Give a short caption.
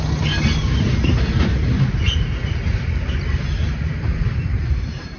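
TEM2 diesel shunting locomotive and its short train of loaded gondola wagons moving away.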